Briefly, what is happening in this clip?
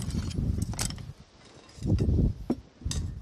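Raw mutton pieces handled on a tray and a stainless steel colander moved about, giving a few sharp metallic clinks among dull low thuds and knocks.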